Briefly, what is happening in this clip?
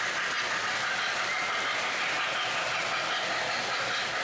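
O-gauge three-rail model trains running close by on the layout track: a steady rolling clatter of metal wheels on the rails.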